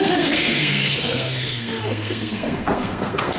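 A group of adults quietly laughing and murmuring as they sit back down, with some rustling and a few knocks near the end.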